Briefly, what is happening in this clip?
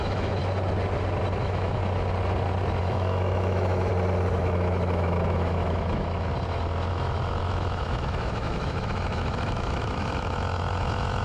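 Go-kart engine running hard at racing speed.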